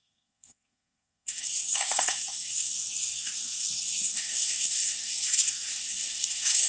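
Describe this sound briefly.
Tapioca bonda batter balls deep-frying in hot oil.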